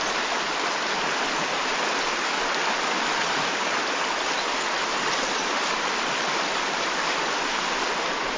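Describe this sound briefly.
Fast, shallow mountain creek rushing steadily over rocks in a riffle.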